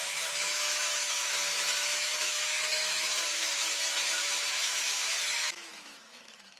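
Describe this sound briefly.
Bosch electric angle grinder with a sanding disc on a foam backing pad, sanding a wooden dagger handle.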